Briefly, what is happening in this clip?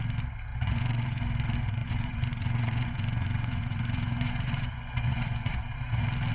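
Coleman CT200U mini bike's 196cc single-cylinder four-stroke engine running under throttle while being ridden, with a few brief dips as the throttle is eased off.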